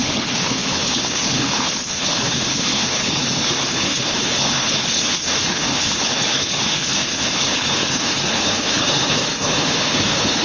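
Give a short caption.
Helicopter running on the ground, its turbine and rotor noise steady and loud.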